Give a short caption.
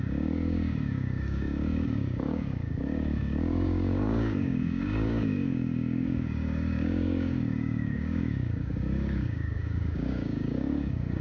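Honda CRF250 Rally's single-cylinder four-stroke engine, fitted with an FMF Powercore 4 exhaust, running under load on a dirt trail, its pitch rising and falling as the throttle is opened and eased.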